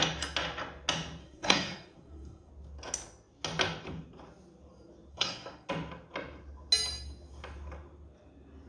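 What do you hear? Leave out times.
Scooter's plastic floorboard side panel being flexed and shifted by hand, giving irregular plastic knocks, clicks and rubbing.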